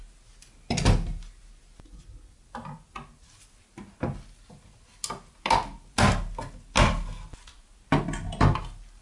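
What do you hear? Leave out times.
Small painted metal toy-car parts being picked up and set down on a wooden tabletop.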